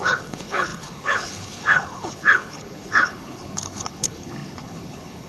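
A crow cawing: six short calls in an even series over about three seconds, followed by a few faint clicks.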